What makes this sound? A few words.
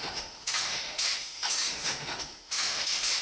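wire mesh machine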